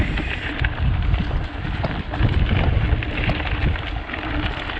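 Mountain bike riding on a stony dirt singletrack. Wind rumbles on the microphone, with scattered clicks and crunches from the tyres on loose stones and the bike rattling over them.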